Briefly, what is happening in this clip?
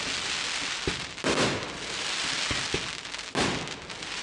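Aerial firework shells bursting in a steady series of sharp bangs, each trailing off in an echo.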